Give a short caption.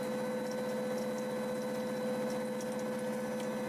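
Face mill on a CNC machine cutting a metal block under flood coolant: a steady whine from the spindle and the cut over a wash of spraying coolant, with faint scattered ticks of chips.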